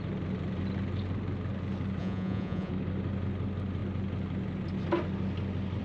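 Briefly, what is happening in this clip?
Hand forklift's hydraulic lift pump motor whining steadily as it raises the forks.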